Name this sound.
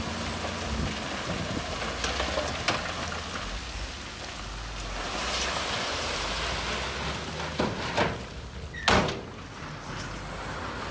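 earthmoving machine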